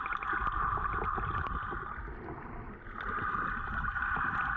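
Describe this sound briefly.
Underwater sound picked up by a submerged camera.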